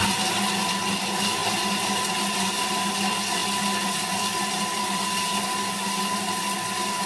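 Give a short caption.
Thermomix blade chopping quartered rice cakes at speed 5.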